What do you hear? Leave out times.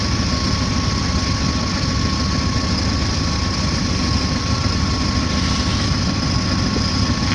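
Car engine idling steadily, heard from inside the cabin, with a thin steady whine over it.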